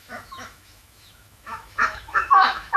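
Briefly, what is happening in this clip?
Farmyard poultry flock calling.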